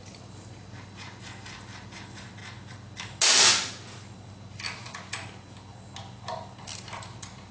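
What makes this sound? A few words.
impact driver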